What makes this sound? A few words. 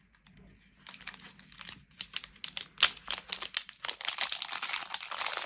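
plastic packaging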